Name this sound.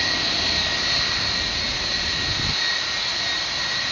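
jet engine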